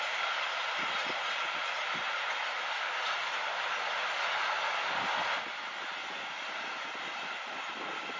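A long freight train of covered sliding-wall wagons rolling past: a steady rushing rumble of wheels on rail with irregular low knocks, dropping a little about five and a half seconds in.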